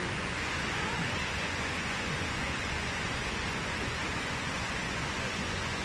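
Water of the Trevi Fountain cascading over its rock work into the basin: a steady rushing.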